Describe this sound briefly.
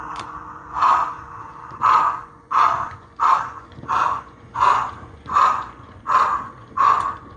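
DCC sound decoder in a model of Bulleid Merchant Navy steam locomotive 35004 playing exhaust chuffs as the loco pulls away.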